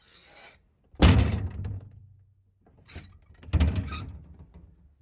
Sound effects > Objects / House appliances
Indoor Door with plastic glass window 2
Subject : A door inside the house, with a plasticky glass window. Date YMD : 2025 04 22 Location : Gergueil France Hardware : Tascam FR-AV2 and Rode NT5 microphones in a XY setup Weather : Processing : Trimmed and Normalized in Audacity. Maybe with a fade in and out? Should be in the metadata if there is.